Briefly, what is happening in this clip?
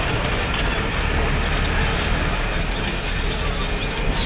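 Steady rumble of a moving vehicle with road and traffic noise.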